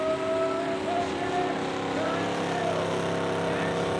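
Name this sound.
truck engine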